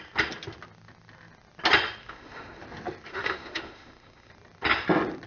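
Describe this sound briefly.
Irregular metal clanks and clinks of a long hand tool working against the hydraulic pump and its mounting up under a B95 backhoe, some knocks ringing briefly.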